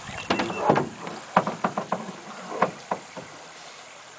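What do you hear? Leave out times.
A run of knocks and clatters from canoe paddling.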